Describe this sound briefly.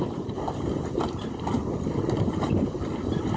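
Harbour ambience: a steady rumble of wind on the microphone, with scattered light knocks and clanks and faint voices from crew working on moored boats.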